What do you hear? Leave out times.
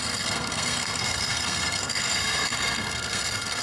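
Wire-feed welding on a steel pit bike frame.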